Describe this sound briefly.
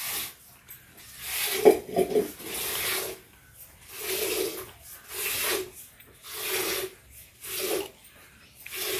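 Cow being hand-milked.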